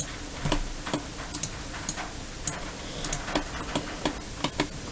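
Computer mouse and keyboard clicks, a few each second at an irregular pace, from someone working in 3D modelling software.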